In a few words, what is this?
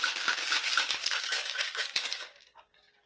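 cocktail shaker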